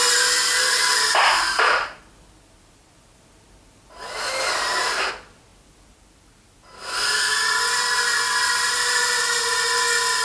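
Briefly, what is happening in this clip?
Eachine Turbine QX70 micro quadcopter's motors and propellers whining in flight, the pitch wavering slightly with throttle.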